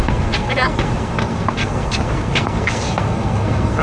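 Tennis play on an outdoor court: a string of short, sharp ticks from racket hits, ball bounces and footsteps, spaced irregularly, over a steady low rumble.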